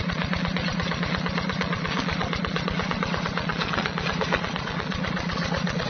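A two-wheel hand tractor's single-cylinder diesel engine runs steadily under load with a fast, even beat as its cage wheels pull through the flooded paddy mud.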